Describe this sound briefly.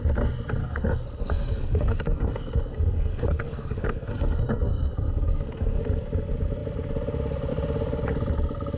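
Dirt bike engine running under way, with frequent sharp knocks and clatter.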